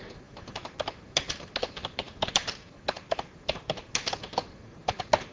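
Typing on a computer keyboard: a run of faint, uneven keystrokes starting about a second in.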